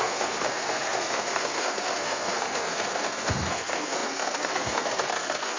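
Studio audience applauding, a steady, dense clapping.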